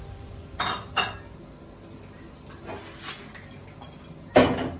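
Kitchenware clinking and clanking: two light clinks about a second in, a couple more around three seconds, then one loud clank with a short ring near the end.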